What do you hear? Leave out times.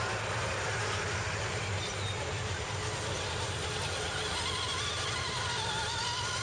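Small electric motors and geared drivetrains of radio-controlled scale crawler trucks running as the trucks creep across a concrete slab.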